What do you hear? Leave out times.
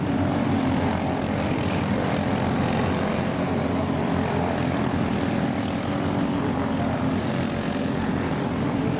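Quarter midget race cars' small single-cylinder engines buzzing steadily at racing speed.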